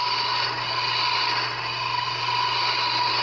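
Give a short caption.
Wood lathe running with a steady motor hum while a turning tool cuts a small spinning wooden spindle.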